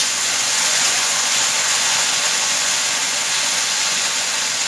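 Sliced okra sizzling in oil in a steel kadhai over a full gas flame, a steady frying hiss, with one light tap of the metal spatula against the pan under half a second in.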